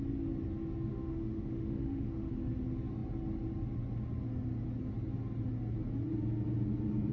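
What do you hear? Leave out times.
Steady cabin rumble of a Boeing 767-300ER rolling on the ground just after landing, with the low drone of its engines.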